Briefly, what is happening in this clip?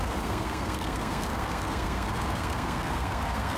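Snowmelt water running and trickling steadily through a drainage ditch and culvert.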